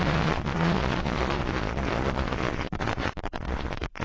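A steady low motor hum under heavy wind noise on the microphone. The hum fades after about two seconds, and the sound cuts out briefly a few times near the end.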